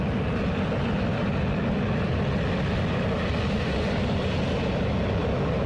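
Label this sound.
jet engine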